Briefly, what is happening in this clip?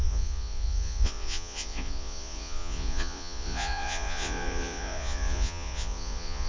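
Outdoor ambience.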